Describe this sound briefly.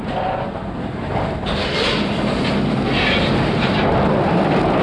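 Stripped car body dragged over a dirt and gravel yard on a cable: steady scraping and grinding of metal on the ground with many knocks and rattles, easing off briefly a few times, over the running of the towing off-road machine.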